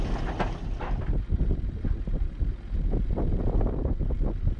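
Wind buffeting the microphone in uneven gusts over the low rumble of the boat's motor while trolling.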